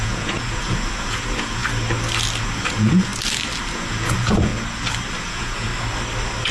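Close-up eating sounds of crispy pata, deep-fried pork knuckle: chewing with scattered sharp crackles of crisp skin being bitten and torn by hand, and two louder low mouth noises about three and four and a half seconds in.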